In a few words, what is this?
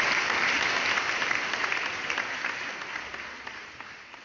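applause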